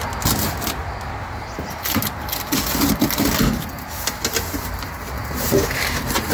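Cardboard shipping box being opened by hand: a blade slitting the packing tape and the cardboard flaps being pulled open and bent back. It makes scattered crackles and sharp snaps, with two louder snaps in the middle.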